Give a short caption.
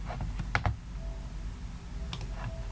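A few sharp, irregularly spaced clicks from a computer keyboard and mouse, over a steady low background hum.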